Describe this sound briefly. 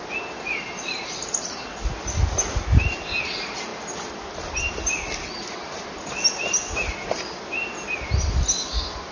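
Small birds singing repeated short phrases.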